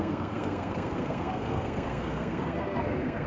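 City street traffic noise, with a black cab running slowly past close by.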